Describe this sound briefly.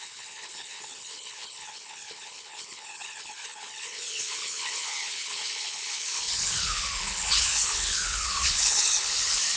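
Angle grinder grinding the plasma-cut edge of quarter-inch steel plate, knocking off the cut fragments to leave a smooth, square edge to weld to. A steady hissing grind of abrasive on steel.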